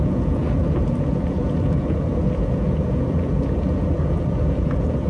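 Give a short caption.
Eggs being cracked against the rim of a frying pan: a few sharp knocks.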